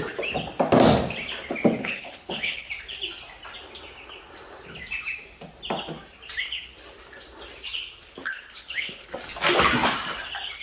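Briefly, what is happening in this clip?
Ducklings peeping, many short high chirps overlapping one another.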